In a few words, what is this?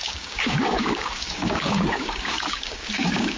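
water splashing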